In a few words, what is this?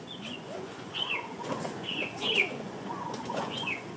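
songbird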